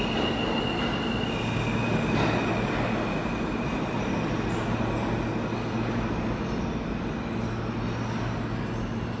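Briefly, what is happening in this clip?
R160 subway train pulling out of the station.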